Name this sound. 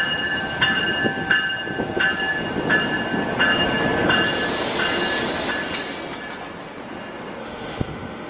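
train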